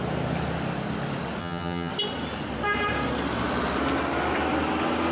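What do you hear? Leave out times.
Hino truck's diesel engine pulling steadily up a steep grade with a heavy machine on its back.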